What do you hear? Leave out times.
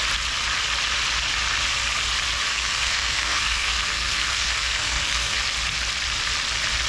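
Battered chicken pieces shallow-frying in a little oil in a cast iron skillet: a steady, even sizzle.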